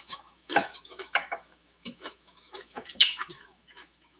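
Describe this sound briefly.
Close-miked chewing of a bite of cucumber: irregular short crunches and wet mouth smacks with no steady rhythm.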